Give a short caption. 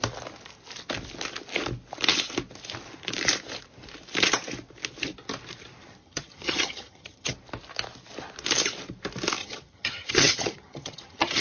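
Thick pink slime being pressed, squeezed and stretched by hand, giving dense irregular crackling and popping with short squelches.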